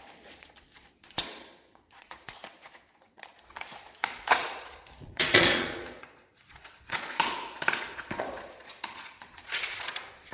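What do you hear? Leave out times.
Cardboard box and plastic blister pack of a garage door remote being handled and opened by hand.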